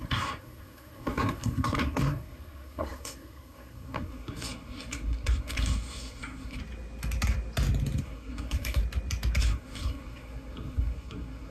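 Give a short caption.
Typing on an Apple Magic Keyboard: irregular runs of light key clicks.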